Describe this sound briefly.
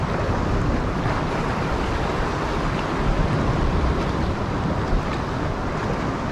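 Sea surf washing steadily on the shore, with wind buffeting the microphone in low, uneven rumbles.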